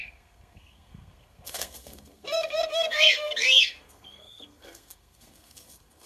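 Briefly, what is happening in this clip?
17-day-old white dove squabs peeping.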